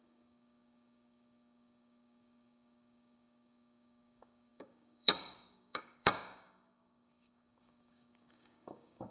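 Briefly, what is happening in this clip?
Hammer blows on a center punch held to small metal brackets in a bench vise.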